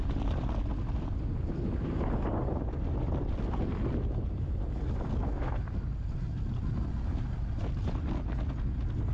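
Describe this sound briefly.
Wind rushing over the microphone of a handlebar-mounted camera as a mountain bike rides fast down a dirt singletrack, with the tyres and bike knocking and rattling over bumps now and then.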